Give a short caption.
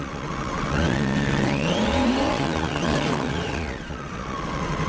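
Honda Africa Twin CRF1100's 1084 cc parallel-twin engine on its standard exhaust: it starts, idles steadily, is revved in a series of about six rising and falling blips.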